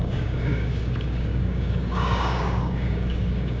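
A single hard, breathy exhale about two seconds in, from a bodybuilder straining to hold a side chest pose, over a steady low hum.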